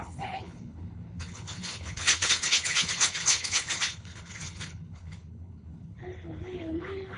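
A young child's play vocalizations: a short gliding wordless cry at the start and a longer wavering one near the end. In between comes a loud hissing burst of about two and a half seconds that pulses rapidly and evenly.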